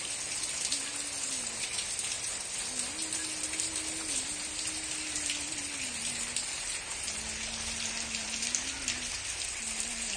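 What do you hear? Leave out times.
Steady monsoon rain falling, an even hiss of drops on leaves and surfaces. A faint low tone wavers and slides between two pitches underneath.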